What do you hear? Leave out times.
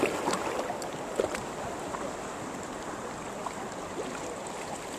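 Water lapping and sloshing around a kayak on open water.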